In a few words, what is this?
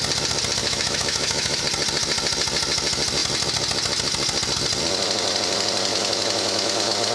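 impact wrench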